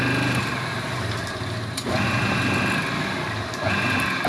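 2 HP single-phase electric motor running on its newly refitted bearing, a steady low hum with a high whine that comes and goes three times.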